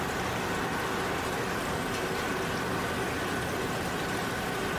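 Floured salmon chunks deep-frying in hot oil, the oil bubbling and sizzling steadily.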